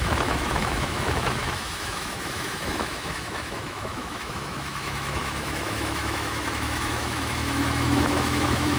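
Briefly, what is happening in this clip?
Motorcycle engine running while riding at a steady pace, with wind noise rushing over the mic.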